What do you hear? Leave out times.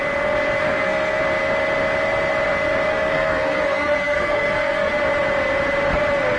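Walkera QR Ladybird V2 micro quadcopter's motors and propellers running in flight: a loud, steady whine picked up close by the 808 keychain camera riding on the drone.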